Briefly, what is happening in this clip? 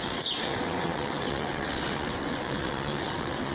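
Many small birds chirping busily in quick, short notes over a steady background hum.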